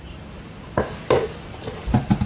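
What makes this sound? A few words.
potatoes in pot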